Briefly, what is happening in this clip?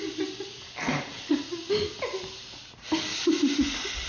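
Giggling and breathy laughter in short snatches, with a blanket rustling.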